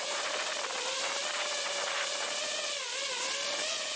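DJI FPV quadcopter's brushless motors and propellers whining steadily in flight over a rushing hiss of air, the pitch dipping briefly about two and a half seconds in as the throttle eases, then recovering.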